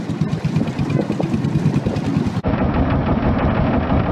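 Open-air wind and water noise with a few short sounds, then, from about two and a half seconds in, the steady rapid putter of a wooden long-tail boat's engine, heard from on board as the boat cruises.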